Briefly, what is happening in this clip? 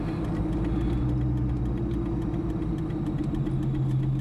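Paxton-supercharged 3.5-litre V6 of a 2001 Plymouth Prowler, with headers and modified exhaust, heard from the driver's seat. It runs steadily at low revs.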